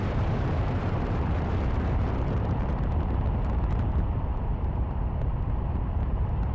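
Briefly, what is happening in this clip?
Steady rush of airflow noise over a camera mounted on a high-power rocket's airframe in flight.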